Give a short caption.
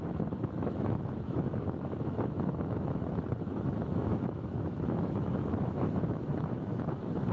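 Steady wind rumble buffeting the microphone of a moving motorcycle, mixed with the bike's running and road noise.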